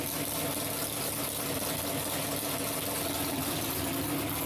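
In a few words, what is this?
race boat engine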